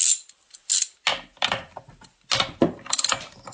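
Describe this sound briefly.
Socket ratchet clicking in short irregular runs as the bar nuts on a Stihl 461 chainsaw's side cover are loosened.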